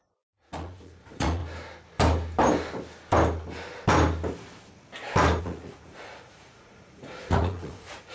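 Heavy banging on a door: about eight loud, irregular thuds and bangs, starting about half a second in, the last one near the end.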